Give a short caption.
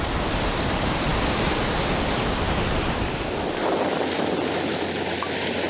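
Sea surf washing onto a pebble beach, a steady rush of breaking foam.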